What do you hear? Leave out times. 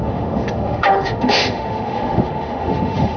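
A steady low rumble with scattered clicks and knocks as a hand and arm work among metal parts under a truck, reaching for an oxygen-sensor plug.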